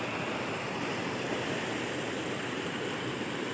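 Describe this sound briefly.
Shallow rocky river rushing steadily over stones.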